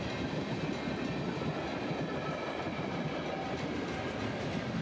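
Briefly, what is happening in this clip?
Freight train's tank cars and flatcars rolling through a grade crossing, steel wheels clattering on the rails, with the crossing bell ringing.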